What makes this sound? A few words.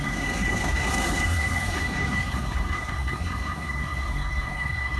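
crossing bell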